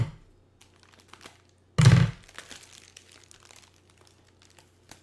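Clear plastic bag crinkling as it is unwrapped from a potted plant by hand, with two loud crinkles, one at the start and one about one and a half seconds in, and soft crackles between.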